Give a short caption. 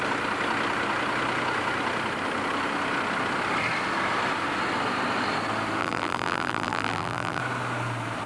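Single-deck bus driving past close by and pulling away, its diesel engine drone running under steady road and traffic noise.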